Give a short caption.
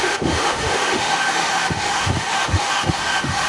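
Handheld hair dryer running steadily, with a thin high whine in its airflow noise, blowing a wet chicken's feathers dry.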